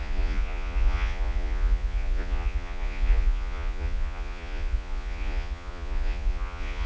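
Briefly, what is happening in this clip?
Wind buffeting the microphone: a steady low rumble, with a fainter, fluttering rustle higher up.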